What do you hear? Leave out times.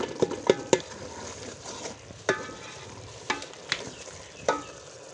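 A spoon stirs and scrapes masala frying in ghee, with a steady sizzle.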